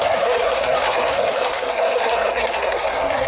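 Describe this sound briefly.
Benchtop laboratory jaw crusher with ceramic jaws running, crushing friable graphite ore. A steady two-note motor hum sits over a constant fine rattle.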